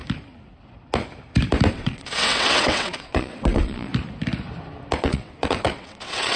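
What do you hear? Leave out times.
Aerial fireworks bursting overhead: a string of sharp bangs, several coming in quick pairs, with two spells of dense crackling between them.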